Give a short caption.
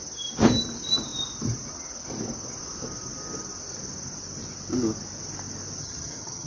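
Insects, crickets or cicadas, chirring in a steady high drone. A few faint knocks and thumps come through it.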